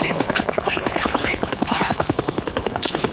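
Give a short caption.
Helicopter rotor beating overhead in a fast, even pulse, with faint voices underneath.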